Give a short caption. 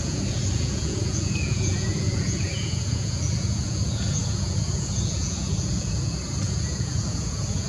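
Steady high-pitched insect chorus in forest, with occasional short bird chirps and a low steady rumble underneath.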